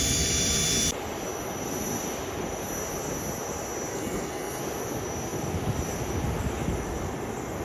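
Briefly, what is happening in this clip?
Business jet touching down, its engines whining with several steady tones.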